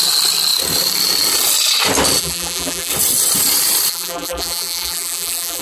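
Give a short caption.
Wood lathe turning a block of wood while a hand-held chisel cuts into it: a loud, steady scraping hiss of the cutting.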